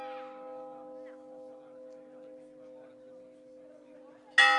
Janeiro de Baixo, Portugal - Sunday's Church Bell
The presented sound footage is the Janeiro de Baixo church bell calling the people to the religious event. The bells are actually played by the priest, no machines. We can carefully hear that the priest is enjoying playing those.
We can also hear the people gathered near the church.